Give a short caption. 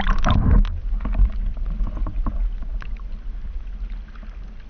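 Underwater sound picked up through an action camera's housing: dense crackling clicks and gurgling.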